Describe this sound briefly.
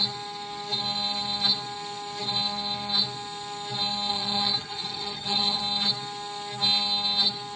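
CNC router spindle running with a steady whine while its bit pockets out a wooden board.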